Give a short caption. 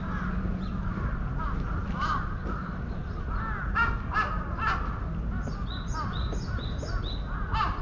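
Crows cawing in repeated bouts of short, harsh calls, over a steady low background rumble.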